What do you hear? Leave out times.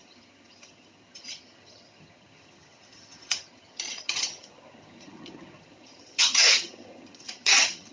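Masking tape ripped off its roll in short, sharp tears, several times.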